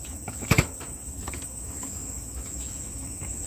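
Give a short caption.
A steady high-pitched tone with scattered sharp clicks over a low rumble.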